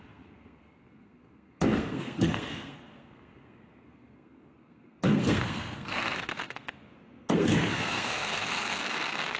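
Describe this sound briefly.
Aerial firework shells bursting overhead.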